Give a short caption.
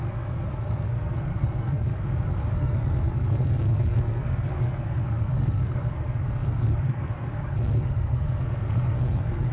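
Steady low rumble of wind buffeting an outdoor camera microphone, rising and falling a little in strength, with no bird calls.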